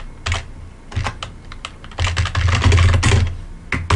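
Typing on a computer keyboard: a few scattered keystroke clicks, then a quicker run of keystrokes about two seconds in.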